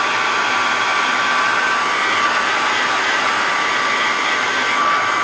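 Handheld hair dryer running steadily, blowing on wet acrylic paint to dry it: a constant rushing hiss with a faint whine in it.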